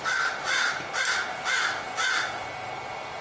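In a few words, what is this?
crow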